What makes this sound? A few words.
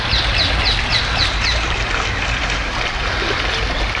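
birds and fountain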